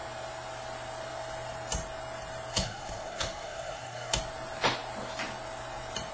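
Fingers picking the failed ABS print lines off the tape on a 3D printer's heated bed, giving about seven short sharp clicks and crackles from about one and a half seconds in. Under them runs the steady hum of the stopped Prusa i3 printer, a constant tone from its fan.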